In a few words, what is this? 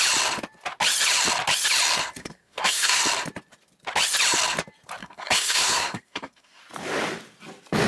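miter saw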